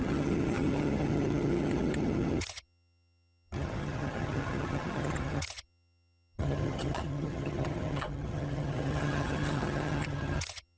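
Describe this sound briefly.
Steady low background noise with scattered handling knocks and rubs, heard in a series of separate takes broken by short dead-silent gaps.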